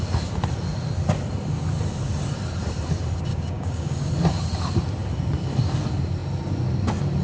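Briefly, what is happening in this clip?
Rubber inner tube and flap being dragged out of a truck tyre by hand: rubber rustling and scraping against the tyre's inside, with a few light scattered clicks, over a steady low rumble.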